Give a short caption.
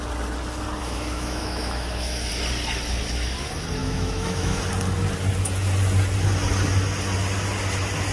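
A boat's motor running steadily with a low drone.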